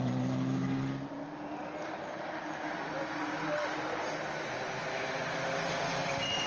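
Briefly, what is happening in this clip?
Rally cars with turbocharged four-cylinder engines, among them a Mitsubishi Lancer Evolution X and a Subaru Impreza, driven hard one after another. The engine pitch rises and falls again and again as the drivers rev, brake and change gear.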